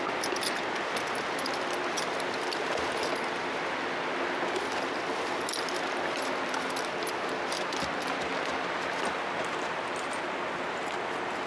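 Electric floor fan blowing, a steady rushing of air with a faint motor hum, with scattered light clicks and jingles over it. The sound cuts off abruptly near the end.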